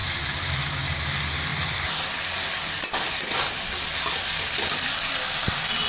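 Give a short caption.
Potatoes and green peas sizzling in spiced oil in a metal kadhai while a metal spatula stirs them.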